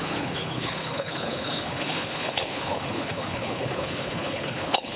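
Thick red sauce bubbling and sizzling in a large iron wok as a metal ladle stirs and scrapes it, over a steady rushing noise. A sharp clank of the ladle against the wok comes near the end.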